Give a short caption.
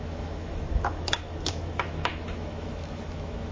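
Light clicks and taps of small parts and tools being handled on a workbench.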